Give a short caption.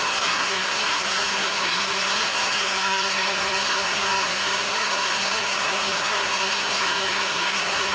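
Countertop electric blender running steadily as it blends bananas, milk and baby spinach into a smoothie.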